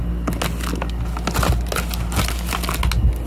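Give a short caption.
Plastic wrap and cardboard packaging of firework shells crinkling and rustling as they are handled, with scattered clicks and knocks.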